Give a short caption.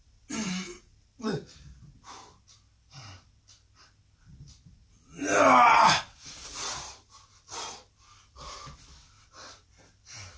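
A man breathing hard and groaning with effort while doing push-up exercises: short, scattered breaths and grunts.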